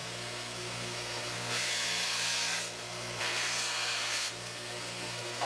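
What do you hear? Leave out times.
Bench buffer motor running with a steady hum, while a wooden pistol grip is pressed against the spinning buffing wheel again and again.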